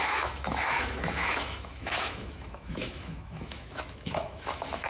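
Rubber curry comb scrubbing a shedding horse's coat in quick repeated strokes, a little under two a second, loosening the winter hair.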